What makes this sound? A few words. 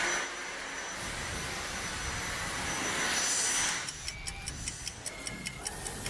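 vacuum cleaner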